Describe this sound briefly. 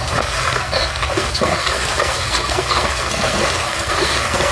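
A horse's hooves splashing through shallow water in an irregular rhythm.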